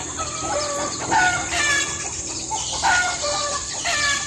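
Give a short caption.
Chickens clucking.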